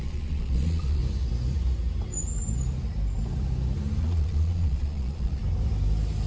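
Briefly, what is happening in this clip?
Tofaş car with an aragaz performance exhaust, heard from inside the cabin while driving: a steady low engine and exhaust rumble that rises and falls slightly in pitch as the throttle changes.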